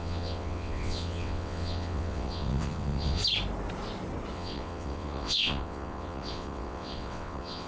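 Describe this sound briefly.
Garden birds chirping.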